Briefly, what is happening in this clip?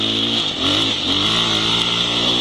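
Husqvarna 501 enduro motorcycle's single-cylinder four-stroke engine, ridden along a dirt road. Its pitch rises and falls over and over as the throttle opens and closes, over a steady hiss of wind and road noise on the onboard microphone.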